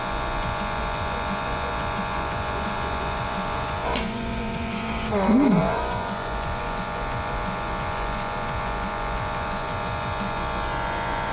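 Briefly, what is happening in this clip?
Handheld pore suction vacuum running with a steady electric hum as its tip is held against the skin.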